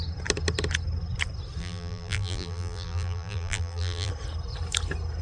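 A cricket trilling steadily at one high pitch, with scattered short clicks over a low rumble.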